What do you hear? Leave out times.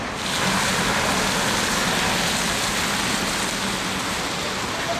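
Town-centre traffic with bus engines running as buses pull through a junction on a wet street.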